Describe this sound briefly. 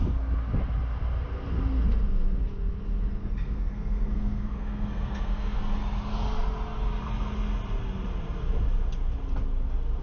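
Solaris Urbino 18 articulated city bus engine running under way, heard from inside the bus. Its pitch climbs and drops back as the automatic gearbox shifts. The engine falls back to a steadier idle-like note later, with a few sharp hisses or clunks.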